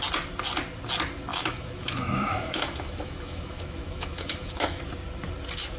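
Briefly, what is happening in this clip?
Hand ratchet clicking in irregular runs of sharp ticks as bolts are run down snug in stages, with a few dull bumps of tool handling between runs.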